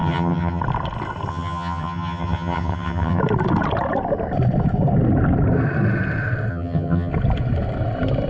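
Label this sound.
scuba bubbles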